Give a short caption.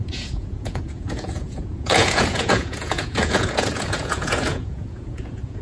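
Clear plastic zip-top bag rustling and crinkling as it is opened and rummaged through, with scattered small clicks and taps.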